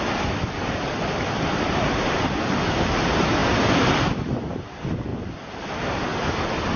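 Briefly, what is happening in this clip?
Small waves breaking and washing up a sandy beach, with wind buffeting the microphone.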